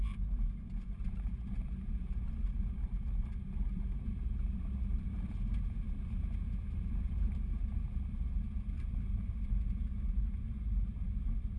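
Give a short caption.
A car's engine running steadily with road rumble, heard from inside the cabin while driving.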